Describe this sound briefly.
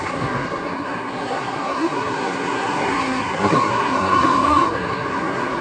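Sur-Ron X electric dirt bike's motor whining under way.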